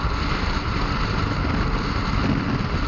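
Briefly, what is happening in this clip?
Freefall wind rushing over a skydiver's camera microphone.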